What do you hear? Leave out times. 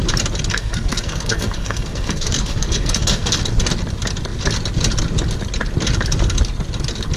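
Hartland Piccolo pony cart rolling along a tarmac road, its metal frame and wheels rattling and clattering steadily over a low rumble, with the pony's hoofbeats on the road mixed in.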